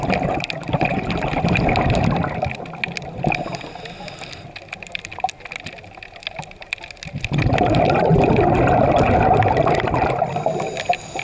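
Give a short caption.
Scuba diver breathing through a regulator underwater.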